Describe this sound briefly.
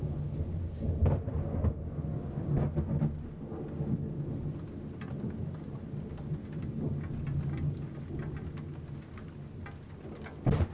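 Thunder rumbling over rain.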